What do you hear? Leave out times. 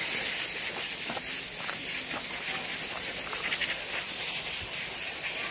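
Steady hissing outdoor background noise with a few faint, scattered ticks, picked up by a camera carried along a forest trail.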